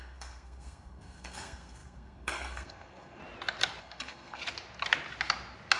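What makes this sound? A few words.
hand tools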